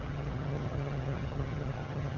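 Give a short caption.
Truck-mounted well-drilling rig's engine running steadily with a low, even drone.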